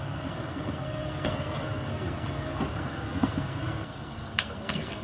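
Kobelco 220 excavator's diesel engine running steadily as the machine works its boom, with a few sharp clanks, the loudest about four and a half seconds in.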